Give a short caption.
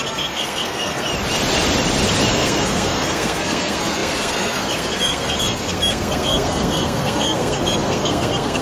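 Steady rushing water from rain and a waterfall or creek.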